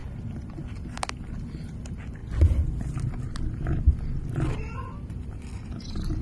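Mother cat licking and cleaning a newborn kitten, with wet licking and chewing noises. A sharp knock comes about two and a half seconds in, and a faint short mew about four and a half seconds in.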